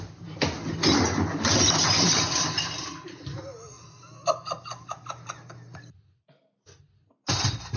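Bottles and jars falling out of a refrigerator onto a tiled floor: a loud crash of breaking glass lasting a couple of seconds, then a run of scattered clinks.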